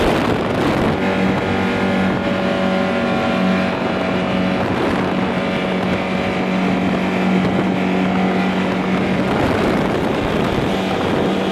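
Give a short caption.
Motorboat engine running steadily at speed with the rush of water along the hull.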